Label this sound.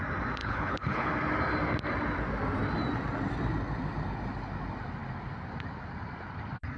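rain and traffic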